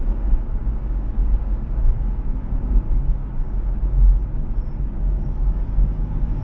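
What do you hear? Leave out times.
Steady low rumble of a car being driven, heard from inside the cabin: road and engine noise with no other distinct events.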